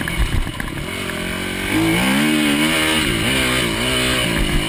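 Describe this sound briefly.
Enduro dirt bike engine heard from a camera mounted on the bike, racing hard: the revs climb and drop again and again as the rider accelerates, shifts and backs off along the course, with several sharp rising surges.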